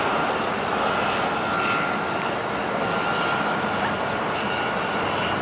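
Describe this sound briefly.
Motors and propellers of a radio-controlled B-26 model airplane flying overhead: a faint, steady high whine.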